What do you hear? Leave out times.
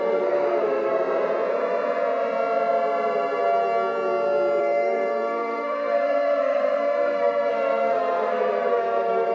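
Air-raid style civil-defense siren wailing.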